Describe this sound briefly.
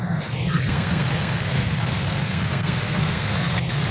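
Steady rushing background noise from the eagle nest cam's outdoor microphone, a low rumble under an even hiss, unchanging throughout; no eagle calls.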